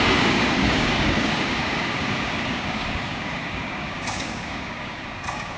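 EP07 electric locomotive running light past at close range and moving away, its running noise fading steadily, with two sharp clicks near the end.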